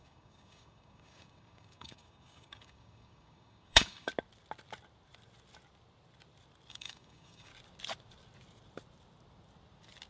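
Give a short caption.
A small hatchet splitting birch logs on a chopping block.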